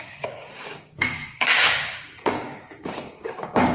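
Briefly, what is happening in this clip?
Cardboard and paper packaging handled on a table: rustling with a series of sharp knocks and taps as the small box is moved and set down.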